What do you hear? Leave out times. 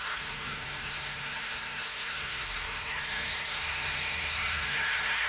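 Lego Technic electric motor running a plastic gearbox, a steady whine with the rattle of small plastic gears.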